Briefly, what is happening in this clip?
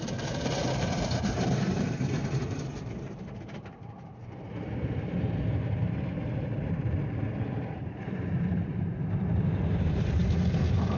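Automatic tunnel car wash heard from inside the car's cabin: foam spraying onto the glass and soft-cloth wash strips sweeping over the body, a loud steady rumbling wash.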